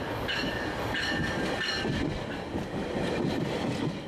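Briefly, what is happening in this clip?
GO Transit bilevel push-pull commuter train passing a platform at speed. A bell rings in regular strokes as the cab car comes in.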